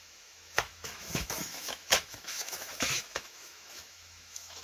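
Plastic DVD cases being handled and shuffled: a few sharp clacks, the loudest near the start and about two seconds in, with rustling between them.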